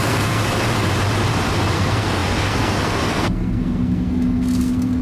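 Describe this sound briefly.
Loud, steady jet airliner noise: an even rush with a low drone underneath.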